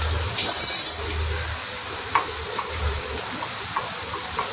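Ginger garlic paste frying in hot ghee with browned onions in a pot, a steady sizzle that flares into a loud hiss about half a second in. A metal spoon clinks and scrapes against the steel grinder jar several times as the paste is scraped out.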